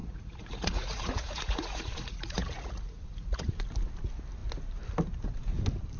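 A hooked redfish splashing at the surface beside a plastic kayak. It is then swung aboard, and from about the middle on there are scattered knocks and thumps as it flaps against the hull.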